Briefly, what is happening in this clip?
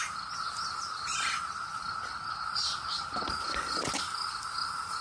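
Chorus of 17-year periodical cicadas (Brood II), a steady, even drone at one pitch.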